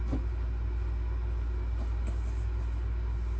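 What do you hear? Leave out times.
Steady low hum of a window-type air conditioner running, with a few faint rustles of paper and packaging being handled.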